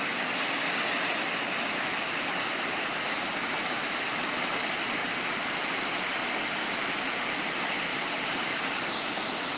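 Steady rush of water pouring over a concrete dam spillway into the pool below.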